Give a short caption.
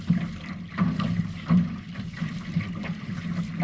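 Water splashing and rushing along the hull of an outrigger canoe under paddle, with paddle blades entering and leaving the water in uneven strokes.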